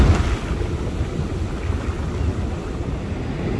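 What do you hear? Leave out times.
Ocean surf breaking and washing into the shallows, with wind rumbling on the microphone.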